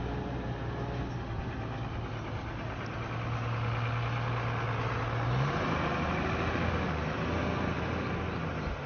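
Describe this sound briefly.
Hyundai dump truck's diesel engine running as the loaded truck drives.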